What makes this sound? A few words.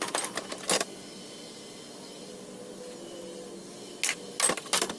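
hand tools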